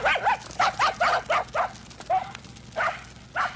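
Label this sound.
dog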